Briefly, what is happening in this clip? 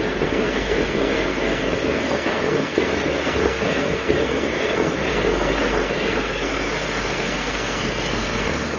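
Hamilton Beach electric mixer running steadily, its two beaters beating butter-and-sugar cookie dough in a stainless steel bowl.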